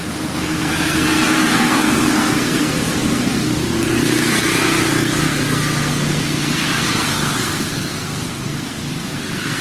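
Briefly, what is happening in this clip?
Motor vehicle traffic.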